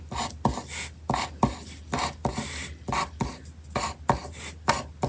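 Quick short strokes of a drawing tool scratching on paper, about three a second, as a row of small X's is drawn.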